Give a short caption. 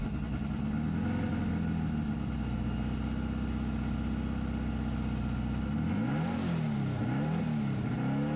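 Turbocharged VW drag Bug engine idling, heard from inside the car.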